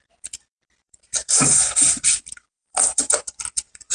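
Crab leg shells cracking and clicking as they are snapped and picked apart by hand, in a series of short sharp cracks with gaps between them, and a louder eating sound near the end.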